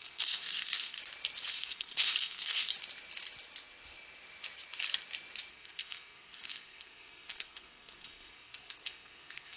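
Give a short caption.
Foil wrapper of a Panini Prizm football card pack being torn open and crinkled.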